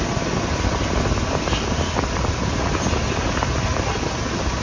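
Steady low rumble with a hiss over it, the noise of a moving vehicle.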